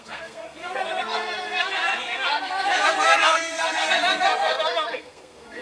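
Many people shouting at once, the overlapping calls of a pack of red-carpet photographers directing a posing celebrity. The jumble of voices swells through the middle and drops off about four and a half seconds in.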